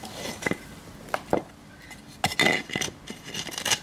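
A few sharp, irregular knocks and clinks from a wooden board being handled and set in place against a wall, with a quick cluster of them about two seconds in.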